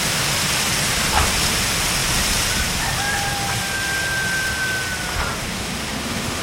Soundscapes > Nature
Gyodong Island Afternoon – Rural Village Soundscape, Korea
UID: KR-GYODONG-20251122-1640-001 Recorded near Gyodong-eupseong on Gyodong Island, Korea. Rural village soundscape with chickens crowing, dogs barking, occasional car horns, tree leaves moving in the island wind, and small metallic sounds from flag lines swaying.
korea, village, gyodong, wind, chickens, metal, rural, island, dogs, field-recording